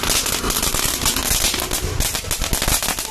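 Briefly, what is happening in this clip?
Lollipop firecracker bursting in a rapid, uneven string of sharp pops that does not let up.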